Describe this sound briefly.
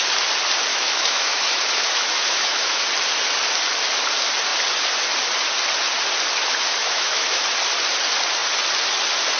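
Steady rain falling, an even hiss that does not change in strength.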